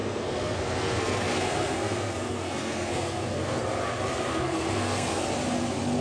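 A pack of dirt-track stock cars' V8 engines running at racing speed as the field passes close by, several engines blending into one loud, steady drone that swells about a second in.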